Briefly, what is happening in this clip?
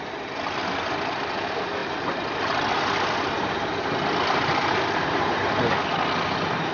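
Pair of English Electric Class 37 diesel locomotives approaching with engines running loud and building.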